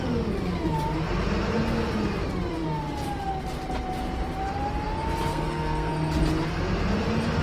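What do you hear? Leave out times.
Inside a VDL SB200 Wright Pulsar 2 single-deck bus on the move.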